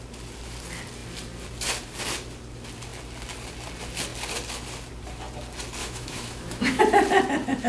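Gift wrapping crinkling and tearing as a present is unwrapped by hand, in short scattered rustles, with a brief wordless voice sound near the end.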